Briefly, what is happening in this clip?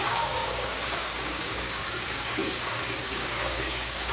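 Running water rushing steadily, an even hiss that holds the same level throughout.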